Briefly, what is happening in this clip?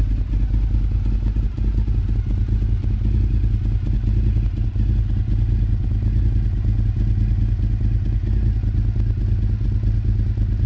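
2003 Honda RC51's 1000 cc V-twin idling steadily through a Sato Banzai carbon-fibre high-mount twin exhaust, a low, even exhaust note with no revving.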